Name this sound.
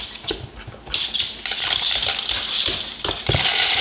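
dog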